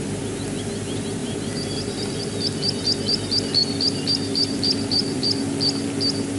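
A small bird calling a long run of short, high chirps, about three or four a second, starting about a second in and stopping just before the end, over a steady low hum.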